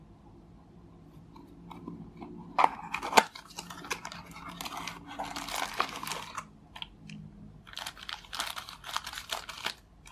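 Small cardboard box handled and opened, with two sharp snaps about two and a half seconds in, then a black plastic bag crinkling in bouts as it is pulled out and cut open with scissors.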